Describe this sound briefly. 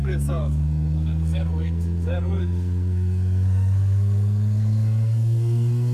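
Turbocharged VW Voyage's four-cylinder engine heard from inside the cabin, accelerating hard.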